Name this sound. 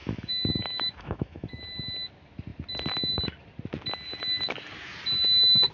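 seatbelt chime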